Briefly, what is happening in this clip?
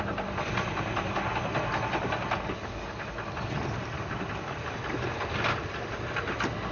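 Running noise of a Thunderbird limited express train heard from inside the carriage, sped up five and a half times.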